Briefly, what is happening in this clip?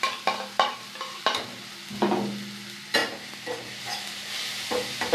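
Chopped vegetables sizzling in a metal karahi while a perforated steel spatula stirs them, scraping and knocking against the pan in irregular runs of clicks.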